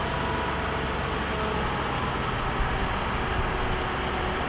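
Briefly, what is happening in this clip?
Heavy earthmoving machine's diesel engine running steadily.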